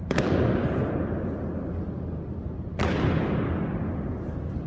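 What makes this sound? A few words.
boom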